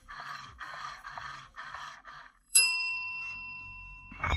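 A single bright bell-like ding, sharp at the start and ringing out for about a second and a half. A short knock follows near the end.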